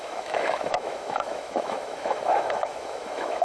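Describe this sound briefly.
Shallow mountain river gurgling over stones as people wade in, with a few sharp clacks of river cobbles knocking underfoot.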